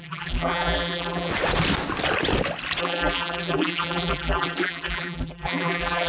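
A hooked trout splashing and thrashing at the water surface close by as it is played toward a landing net, with wind on the microphone.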